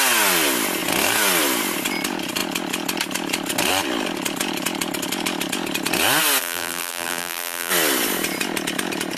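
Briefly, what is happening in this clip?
Chainsaw revving up and down in repeated short blips.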